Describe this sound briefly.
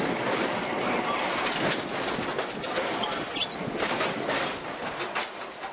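Electric tram running on its rails.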